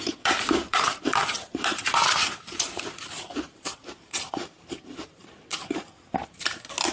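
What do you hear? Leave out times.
A plastic spoon scraping and clinking in a glass bowl of powdery ice, with crunching of the ice as it is chewed: a dense run of crisp crackles coming in busier spells.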